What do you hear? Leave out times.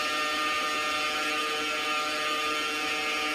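Steady whirring hum of the Ingenuity Mars helicopter's coaxial rotors over a hiss.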